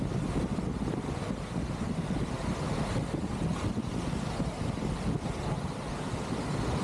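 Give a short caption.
Loud, steady rumble of wind buffeting the camera's microphone, with no separate sounds standing out.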